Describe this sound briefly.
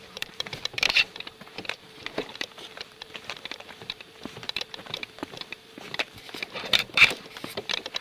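Footsteps scuffing and crunching on gritty, rocky ground, mixed with camcorder handling noise.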